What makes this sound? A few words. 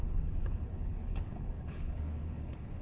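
football catch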